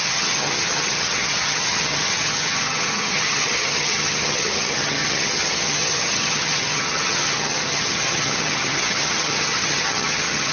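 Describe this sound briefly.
LD plastic washing plant running: the electric motor and belt-driven agitator of the washing tank churning scrap plastic in water, a loud steady machine noise with a low hum.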